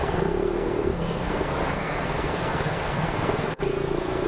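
KTM Duke 200 single-cylinder motorcycle engine running steadily while the bike wades through floodwater. The sound breaks off for an instant near the end and picks up again with a steadier hum.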